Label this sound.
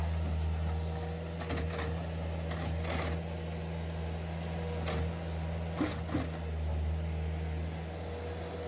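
grapple saw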